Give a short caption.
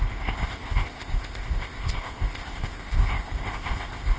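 Steady rustling and irregular soft knocks from a body-worn camera on someone walking up a dry dirt trail: footfalls and body movement carried straight to the microphone.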